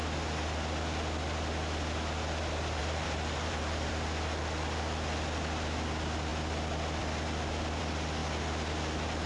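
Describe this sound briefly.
Cessna 172's piston engine and propeller in steady cruise: a constant, unchanging low drone with a hiss of rushing air over it.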